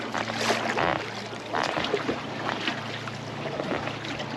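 Kayak paddles dipping and water splashing and lapping against kayak hulls, with a steady low hum underneath.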